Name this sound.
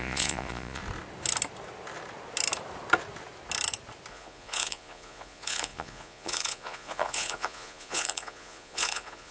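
ratchet wrench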